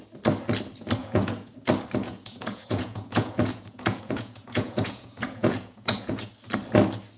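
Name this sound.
hydraulic hand pump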